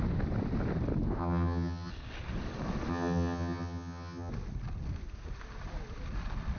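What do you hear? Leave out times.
Wind buffeting an action camera's microphone as a skier moves downhill at speed.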